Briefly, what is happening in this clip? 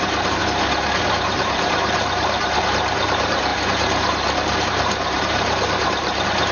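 Milling machine running, its cutter cutting into a metal block in a machine vice while the table is fed by handwheel: a steady motor hum with cutting noise.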